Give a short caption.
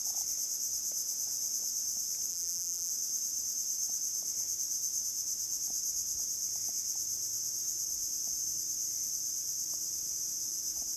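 A steady, high-pitched chorus of insects that runs without a break, with faint small splashes of a hand and a fish moving in the water at the side of the boat.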